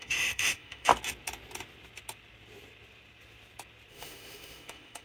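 Small metal carburetor parts and hand tools being handled on a workbench. A short burst of scraping noise comes near the start, then a sharp metallic click just after a second in, followed by scattered light ticks and clicks.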